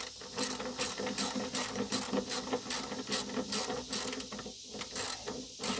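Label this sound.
ratchet wrench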